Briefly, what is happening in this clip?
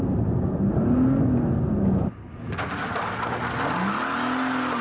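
Plymouth Grand Voyager minivan engine at full throttle on a 100-horsepower nitrous shot, its revs climbing and dropping again and again, heard first inside the cabin.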